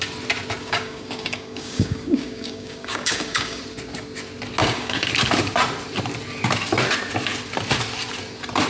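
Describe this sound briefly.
Kittens moving and scratching about in a cloth-lined cardboard box: irregular light scratches, taps and rustles, with a faint steady hum underneath.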